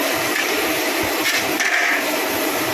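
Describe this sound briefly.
Two metal spatulas scraping and clanking against a large steel wok as greens and pork are stir-fried, with many quick knocks over a steady hiss of frying.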